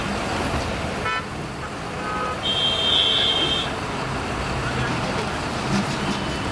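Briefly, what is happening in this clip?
Busy city street traffic with car engines running. Car horns honk over it.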